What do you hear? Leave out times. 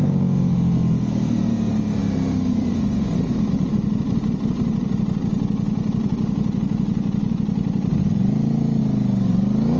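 Aprilia RS660's parallel-twin engine through a Mivv Delta Race aftermarket exhaust, idling steadily.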